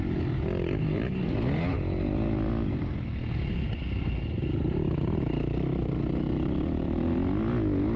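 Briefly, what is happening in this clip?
Off-road motorcycle (dirt bike) engine being ridden, its revs rising and falling constantly with the throttle and gear changes, with a few knocks from the bike.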